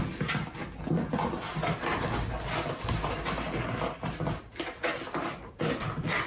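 Handling noise from a small cardboard box being closed and set down into a foam-lined hard rifle case: scattered taps, scrapes and cardboard rustles, with a sharper knock near the end.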